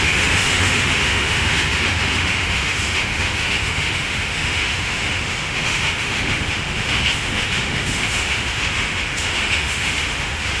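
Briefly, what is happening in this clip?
A long freight train's loaded open wagons and steel-coil flat wagons rolling steadily past, their wheels clattering over the rail joints.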